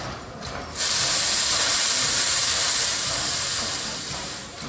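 Steam locomotive Canadian National #7470 venting steam at its cylinders: a loud, high hiss that starts suddenly about a second in, holds for about two seconds, then fades away.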